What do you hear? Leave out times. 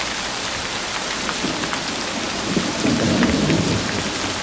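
Steady rain.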